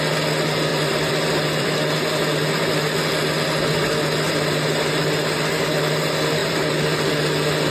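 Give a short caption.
Cuisinart SmartPower Duet blender's motor running steadily as the blades churn a liquid blend.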